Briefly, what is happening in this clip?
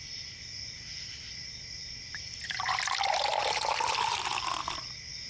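Night insects chirring steadily.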